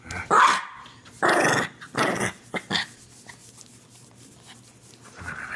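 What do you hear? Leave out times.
Small dog growling and giving short, sharp barks in bursts while it nips at a hand.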